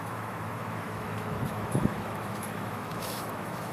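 Steady low hum of road traffic, with a single short knock about halfway through.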